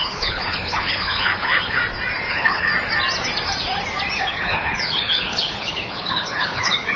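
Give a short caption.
Many small songbirds chirping and singing at once, a dense chorus of short high calls and quick whistles that overlap throughout, over a steady background hiss.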